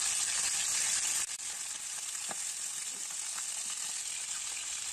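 Chicken pieces frying in hot oil in a wok, a steady sizzle with a few faint crackles. The sizzle drops abruptly to a quieter level about one and a half seconds in.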